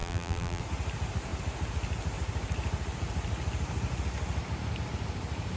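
Motorcycle engine running at a steady, low speed with a fast low pulsing, the bike fitted with tyre chains for a muddy forest track.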